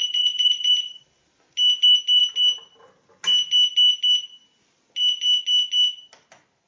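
Yostyle alarm clock charger's alarm going off: four bursts of rapid, very loud, high-pitched beeps, about eight a second, each burst a little over a second long. There is a knock about three seconds in, and a couple of clicks come just after the last burst, when the beeping stops.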